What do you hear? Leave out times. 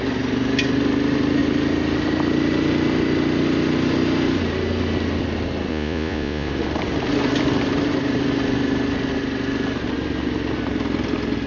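Adventure motorcycle engine on an off-road ride.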